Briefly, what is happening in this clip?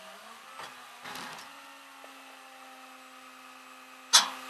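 Steady low hum of a rollback tow truck running with its bed tilted.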